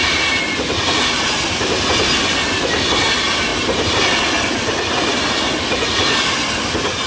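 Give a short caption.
Passenger train hauled by a PKP Intercity EP09 electric locomotive passing close at speed.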